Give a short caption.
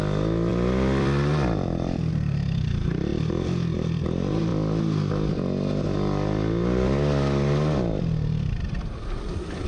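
Hero Honda motorcycle's single-cylinder engine, loud through an M4 exhaust with no dB killer, accelerating under way.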